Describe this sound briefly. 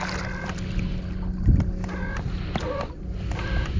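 Indistinct, intermittent voices over a steady low rumble, with scattered short knocks and clicks throughout.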